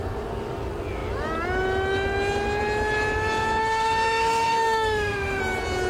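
Electric RC model airplane's brushless motor and propeller whining overhead. The pitch climbs sharply about one and a half seconds in, holds, then eases down a little near the end.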